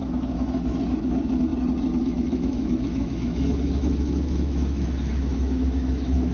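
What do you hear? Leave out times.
2018 Ford Mustang GT's 5.0 V8 idling steadily through catless headers, an X-pipe and an AWE Touring cat-back exhaust: an even, low exhaust note with no revs.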